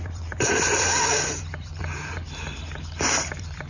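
A person's heavy, breathy exhale lasting about a second, starting about half a second in, and a short sharp breath or sniff just after three seconds, with a few faint light clicks between.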